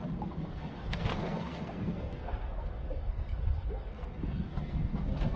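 Wind rumbling on the microphone over water lapping around a small boat, with a faint low hum that stops about two seconds in and a few light clicks.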